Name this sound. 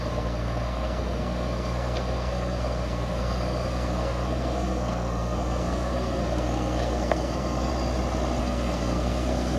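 backhoe loader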